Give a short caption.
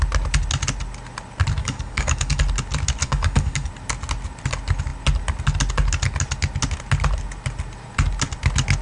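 Touch-typing at about 55 words a minute on an R-Go Split Keyboard.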